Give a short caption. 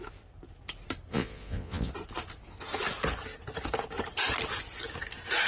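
Hands opening a package holding a Funko Pop box: scattered taps and clicks of packaging being handled.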